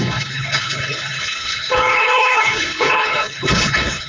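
A car horn honking: one honk of about a second, then a shorter second honk. A sharp knock comes near the end.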